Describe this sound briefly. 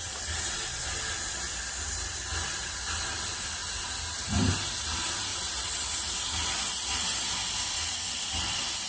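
Steam hissing steadily from the LB&SCR A1X Terrier 0-6-0 tank locomotive 'Knowle' as it drifts slowly into the platform, growing louder as the engine draws near.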